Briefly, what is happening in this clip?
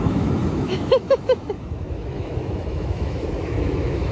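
Ocean surf breaking, with wind buffeting the microphone.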